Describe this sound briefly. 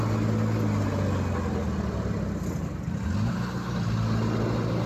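Small crawler bulldozer's diesel engine running steadily under load as it pushes fill.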